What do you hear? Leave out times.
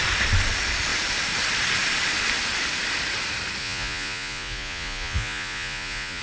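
Whitewater rushing and splashing around a kayak running a steep rocky rapid, with scattered low thumps on the hull and camera.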